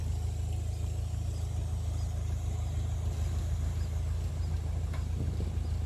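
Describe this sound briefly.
Diesel engines of a small Komatsu D20A crawler bulldozer and a dump truck running steadily together while the truck tips its load of soil.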